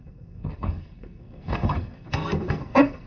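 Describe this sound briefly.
Strands of cord rustling and scraping as they are crossed and pulled tight while braiding a bronc rein, in a dozen or so irregular short strokes.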